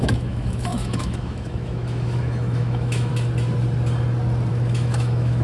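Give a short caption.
A steady low hum in a supermarket freezer aisle, with scattered clicks and rattles from a wire shopping cart and from a frozen hash brown box being handled.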